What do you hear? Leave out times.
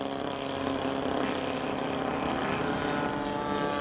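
Gasoline engine of a large radio-controlled model airplane flying overhead, its note rising and falling repeatedly with throttle changes and passes.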